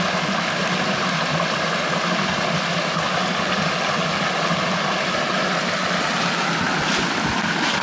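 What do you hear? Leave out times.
Waterfall rushing: a steady, even roar of falling water.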